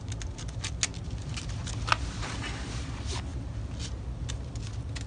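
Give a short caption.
Thin plastic shopping bag crinkling and rustling in short crackles as a kitten paws and noses at it, over a steady low hum.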